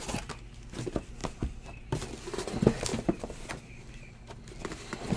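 Shrink-wrapped boxes of trading cards being handled and set down one on top of another: a scatter of soft knocks with handling noise in between.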